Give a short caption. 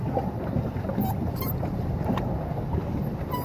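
Paddle boat under way: a steady rushing noise of water churned by the paddle wheel, mixed with wind on the microphone. A few brief high-pitched sounds stand out over it.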